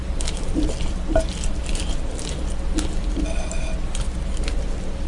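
Chopsticks stirring raw trout slices and vegetables in red pepper sauce in a glass bowl: wet squishing with many light clicks. A short ringing note sounds about three and a half seconds in.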